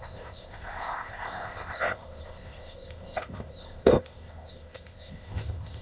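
Steel utensils clinking and knocking about five times as pots, bowls and a steel lid are handled, the loudest clank about four seconds in. Small birds chirp over and over throughout, with chickens in the background.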